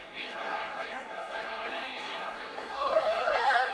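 Low, indistinct voices talking, growing a little louder near the end.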